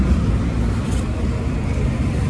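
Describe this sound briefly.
A motor vehicle's engine passing close by.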